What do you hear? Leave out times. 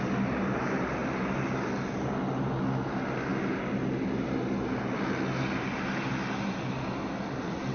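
De Havilland Dash 8-400 (Q400) turboprop taxiing, its twin propeller engines giving a steady droning hum with several held tones.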